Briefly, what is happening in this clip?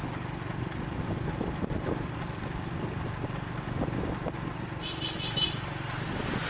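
Steady street traffic noise, motor vehicles such as cars and motorbikes passing.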